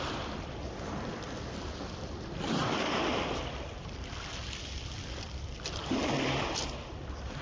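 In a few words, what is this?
sea waves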